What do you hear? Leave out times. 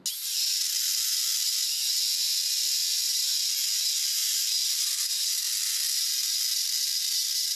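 Abrasive chop saw grinding through a steel channel section.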